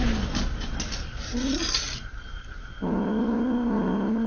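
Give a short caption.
Kitten growling while it clamps its mouth on a piece of raw meat, guarding its food. Four long, low, wavering growls with short breaks between them, with scuffling during the first growl.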